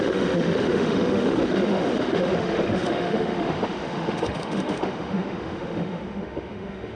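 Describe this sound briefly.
Fukui Railway electric train passing on single track, its wheels clicking over the rail joints.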